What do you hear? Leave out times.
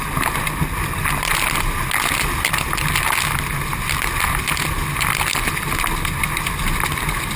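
Water rushing and sloshing around surf skis running on a wave, with a steady low rush throughout.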